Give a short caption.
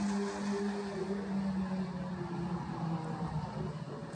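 Lotus Exige sports car's engine running past on a race track.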